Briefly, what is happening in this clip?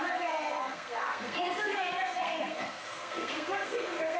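Indistinct conversation of several people, with a steady whirring hum underneath.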